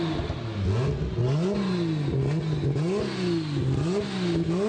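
Toyota Supra MK4's single-turbo 2JZ straight-six being revved up and down, about four throttle blips in a row, each climbing and dropping back.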